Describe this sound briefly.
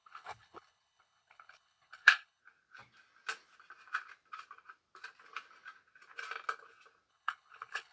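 Plastic housing of an LRS R8500 restaurant pager being pried apart with a small screwdriver: irregular creaks, clicks and small snaps as the case halves come apart.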